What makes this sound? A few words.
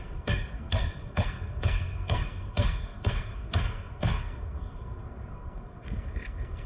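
tool strikes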